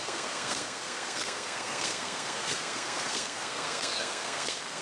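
Heavy rain falling steadily, with sharp taps in an even marching beat, about three every two seconds.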